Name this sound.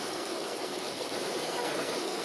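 rain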